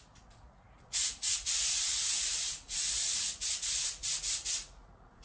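Compressed-air paint spray gun spraying the Chevy 327 engine, hissing in trigger pulls: a short blip at the start, one long pass of about a second and a half, then a string of shorter passes.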